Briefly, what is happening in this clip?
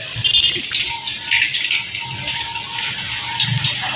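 Marinated chicken pieces deep-frying in hot oil in an iron kadai.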